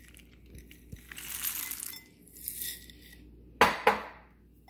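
Pumpkin seeds sliding out of a glass jar and pattering onto a salad in two pours, followed about four seconds in by two sharp knocks of the glass jar.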